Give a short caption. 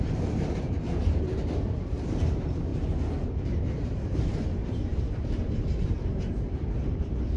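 Container freight train's wagons rolling past close by: a steady low rumble of wheels on rail, with occasional clicks as the wheels cross rail joints.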